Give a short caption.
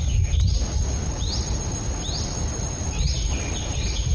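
Outdoor nature ambience: a steady high-pitched insect drone.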